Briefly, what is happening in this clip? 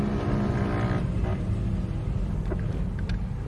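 Car engine and road noise heard from a moving vehicle, the engine's drone rising and falling in pitch as it speeds up and slows.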